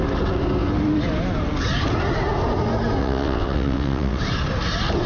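Dirt bikes racing on a motocross track: engines revving, their pitch rising and falling, over a heavy steady rush of noise.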